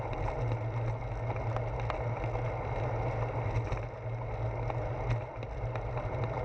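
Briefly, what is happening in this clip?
Riding noise from a bicycle on a concrete path, picked up by a handlebar-mounted GoPro: a steady low rumble of wind and rolling, with frequent small knocks and rattles from bumps in the path.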